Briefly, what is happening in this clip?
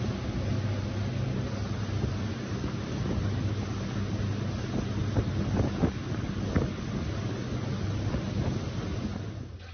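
A boat's engines running at speed, a steady low drone with wind buffeting the microphone.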